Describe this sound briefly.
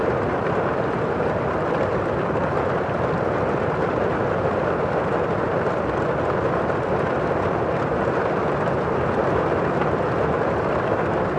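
A steady, even rushing noise with no breaks or separate events.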